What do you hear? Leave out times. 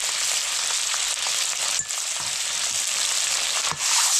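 Cooking in a pan.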